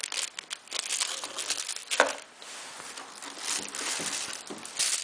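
Crinkling and rustling of a clear plastic zip-lock bag holding a cable as it is handled, in irregular crackles.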